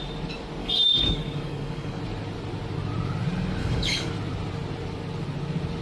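Two short, high-pitched squeaks about a second apart as a wooden cabinet's glass-fronted doors are worked on their hinges, then a fainter brief scrape about three and a half seconds in.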